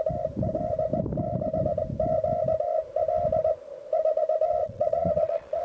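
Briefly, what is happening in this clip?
Morse code (CW) beeping from a portable QRP amateur radio transceiver: a single mid-pitched tone keyed on and off in quick characters with short pauses between them. Under it runs an uneven low rumble.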